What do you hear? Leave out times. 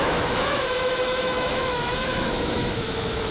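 FPV racing quadcopter's brushless motors (ZMX 2206, 2300KV, on a 4S battery) whining, heard from the onboard camera with propeller and wind noise. The pitch follows the throttle.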